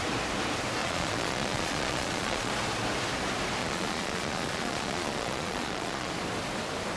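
Agura waterfall's heavy flow of water pouring down, heard up close as a steady, even rush.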